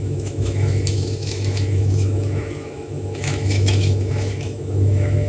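Channel knife cutting a strip of zest from a lemon: several short, faint rasps as the blade scrapes through the peel, over a steady low hum.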